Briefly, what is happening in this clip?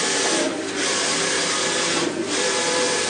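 Wide-format inkjet printer printing a banner.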